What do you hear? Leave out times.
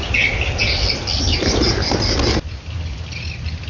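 Outdoor wildlife ambience of high chirping calls over a steady low rumble.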